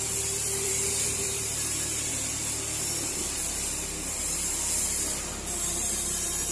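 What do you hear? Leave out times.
A Komatsu PC78UU mini excavator's diesel engine running with a low steady hum as its arm moves, under the steady high hiss of a power tool that breaks off briefly a couple of times.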